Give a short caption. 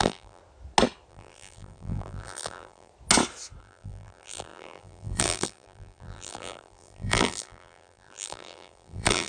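Splitting maul (Fiskars IsoCore XXL) hammering a steel twist splitting wedge into a log, metal striking metal. Three lighter taps set the wedge.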